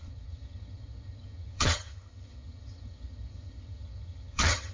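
Daisy Winchester M14 CO2 pellet rifle firing twice, about three seconds apart: each shot a sharp crack of CO2 discharge with a short decaying tail.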